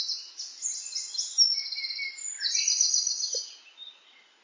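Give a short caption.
Songbirds singing: quick, high-pitched trilled phrases in short bursts.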